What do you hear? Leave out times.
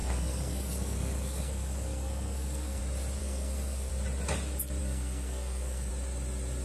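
Hitachi hydraulic excavator's diesel engine running steadily while it works.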